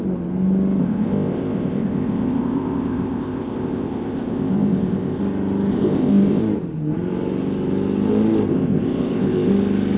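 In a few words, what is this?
truck engine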